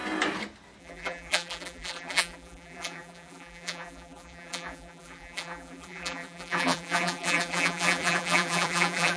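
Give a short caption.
Multi-needle embroidery machine stitching a running-stitch positioning line.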